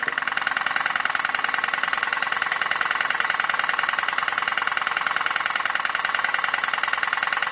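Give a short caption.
Model 1-inch-bore double-acting horizontal steam engine (PMR 1880's drilling engine) running on steam with a fast, even exhaust beat.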